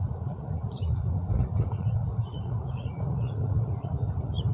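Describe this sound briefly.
Small songbirds chirping in many short, quick calls over a steady low rumble.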